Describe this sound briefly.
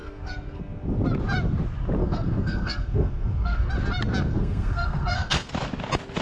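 Canada geese honking repeatedly as a flock flies over.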